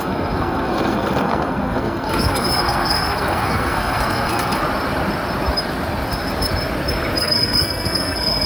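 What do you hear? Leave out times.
Ride-on 1/8-scale miniature railway train running along its track, heard from aboard one of its passenger cars.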